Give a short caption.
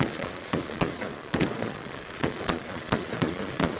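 Aerial fireworks display.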